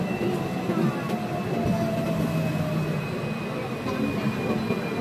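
Hong Kong double-decker tram running along its street tracks: a steady rumble and rattle of the car, with a faint, steady high whine.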